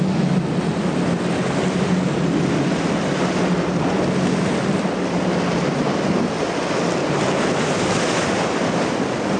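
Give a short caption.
Boat engines running through rough inlet water, with waves breaking and wind buffeting the microphone.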